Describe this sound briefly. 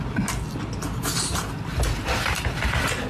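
A person biting and chewing lobster coated in chili oil, with many irregular wet clicks and smacks.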